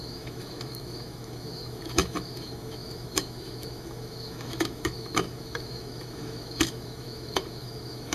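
A few faint, irregular clicks and ticks of a small cutting tool working at a resistor on the circuit board inside a bug zapper racket's plastic handle, metal tips knocking against components and housing. A faint steady hum runs underneath.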